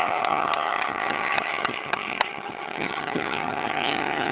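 Road-racing motorcycles running at high revs on the circuit, a steady high-pitched engine sound with slight rises and falls in pitch. Sharp clicks come about five a second through the first half.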